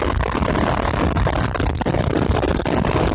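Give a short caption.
Wind buffeting the microphone and tyres rolling over a gravel road while towing a kayak on a wheeled cart, a steady rough rumble with scattered small clicks and rattles.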